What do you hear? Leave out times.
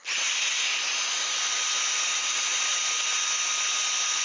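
Electric heat gun blowing hot air, a steady rush of air with a faint whine.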